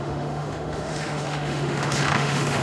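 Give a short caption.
Steady outdoor rushing noise with a low steady hum, as cross-country skis skate over packed snow.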